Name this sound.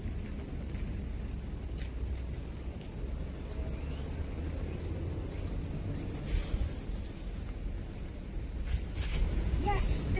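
outdoor ambience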